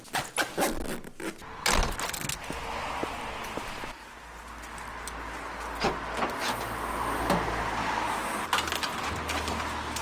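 Knocks and clatter of gear and a car door being handled, then, about three and a half seconds in, the steady low hum and hiss of a car driving.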